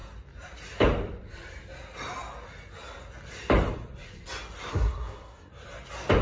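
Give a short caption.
Repeated kettlebell lifting reps.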